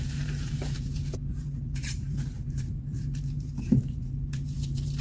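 A dry, chalky block and its crumbs being crushed and crumbled by hand, giving scattered small crackles with a couple of sharper snaps about two and four seconds in. A steady low hum runs underneath.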